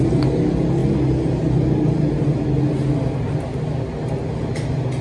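Steady low hum, with a few faint clicks near the end.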